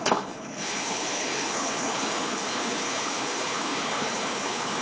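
Propane blowtorch being lit with a short click, then from just under a second in its flame burning with a steady hiss as it heats a brass fitting for soldering.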